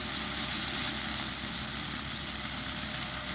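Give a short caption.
Landini 10000 tractor's diesel engine running steadily under load as it drives a Kirchner PTO mulcher through tall dry grass and weeds, with a steady hiss over the engine note.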